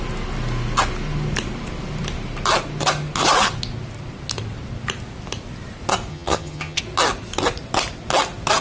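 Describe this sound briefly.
Metal spoon scraping and rubbing tomato pulp against a stainless-steel mesh strainer in quick irregular strokes.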